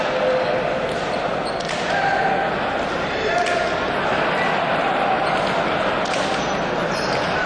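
A leather pelota being struck with bare hands and cracking off the fronton's front wall and floor during a rally, with sharp smacks about every two seconds over crowd chatter.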